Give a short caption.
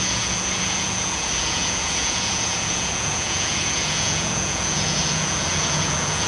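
Steady background noise.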